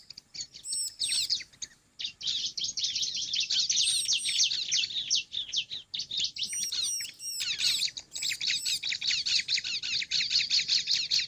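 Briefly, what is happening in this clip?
Ciblek (prinia) singing.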